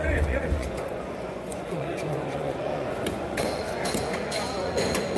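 Several sharp knocks from a long fish knife cutting into a whole tuna and striking the cutting board, mostly in the second half, over a murmur of background voices.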